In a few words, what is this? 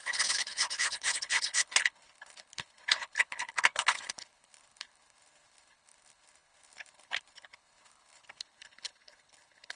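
handling noise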